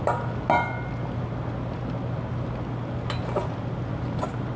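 A metal spoon knocking against a stainless steel mixing bowl while spooning dumpling dough: two sharp ringing clinks within the first second, the second the louder, then three lighter taps a few seconds later, over a low steady hum.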